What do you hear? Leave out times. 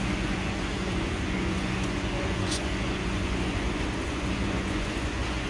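Steady low mechanical background hum, with a few faint clicks from hand-sewing a sail slider's webbing with needle, thread and sailmaker's palm.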